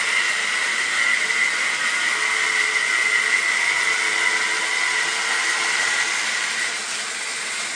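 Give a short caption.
Model railway train running round the layout.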